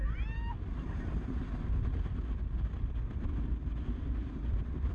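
Speedboat running fast over open water: a steady, loud rush of engine, wind and water. In the first second a passenger lets out a brief high-pitched shriek.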